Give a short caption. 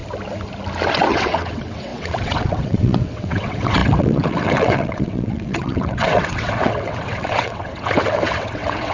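A person wading through shallow muddy water and tall grass.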